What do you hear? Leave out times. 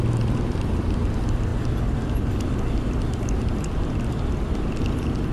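Steady low rumble of wind buffeting the microphone, with faint scattered ticks.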